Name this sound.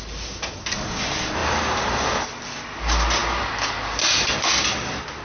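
staple gun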